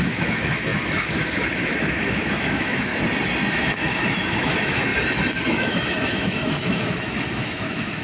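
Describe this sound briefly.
Freight train of tank cars rolling past close by.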